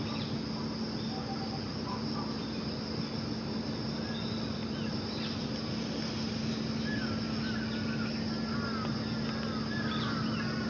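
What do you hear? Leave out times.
Outdoor ambience with small birds chirping in short repeated series and brief call notes.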